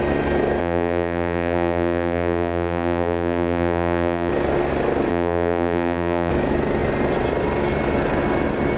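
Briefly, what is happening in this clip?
Four Pratt & Whitney F117-PW-100 turbofans of a C-17A Globemaster III running at high power on the takeoff roll.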